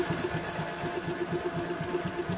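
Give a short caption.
Electric embroidery machine stitching steadily with its motor turned down to a slow speed setting of 500. It makes an even motor hum with a fast, regular ticking of the needle.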